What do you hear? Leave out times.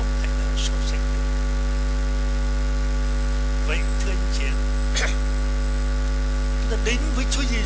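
Loud, steady electrical mains hum and buzz: a low drone with a stack of steady higher tones above it, with a few faint clicks.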